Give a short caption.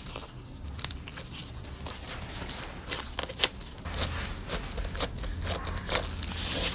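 Soft, oily potato yeast dough being pinched closed and pressed flat by hands in disposable gloves on a wooden tabletop: sticky squishing with small clicks and crackles of dough and glove.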